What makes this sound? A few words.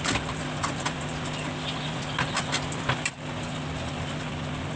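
metal parts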